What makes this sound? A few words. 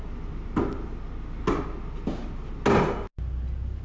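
basketball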